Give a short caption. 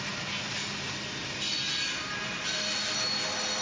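Pacific National NR-class diesel locomotives hauling a long container train past: a steady engine rumble that grows louder as the train nears.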